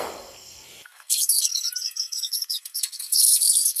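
A soft rustle that fades within the first half second. Then, from about a second in, irregular high-pitched chirping with no low sound under it at all.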